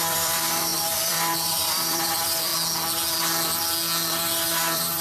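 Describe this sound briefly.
Desktop CNC's low-power spindle running with a steady whine while it drills an aluminium plate, over the hiss of a compressed-air nozzle blowing on the bit.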